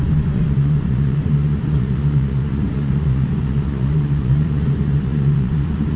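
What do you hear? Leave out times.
Steady low rumble and hum inside the cabin of a Boeing 787-9 airliner taxiing on the ground, its engines at low taxi power, with no rise in level.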